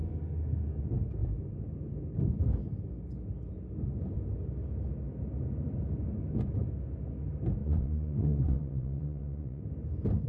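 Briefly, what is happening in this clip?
A car driving at steady speed, heard from inside the cabin: a continuous low engine and road rumble, with a few short knocks now and then.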